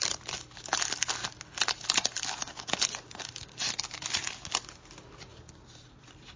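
Silver foil wrapper of a Panini Prizm football card pack crinkling and crackling as it is torn open and the cards are pulled out. The crackling stops a little past four and a half seconds in.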